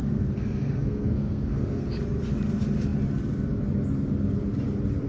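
A boat motor humming steadily at an even pitch, with a few faint ticks over it.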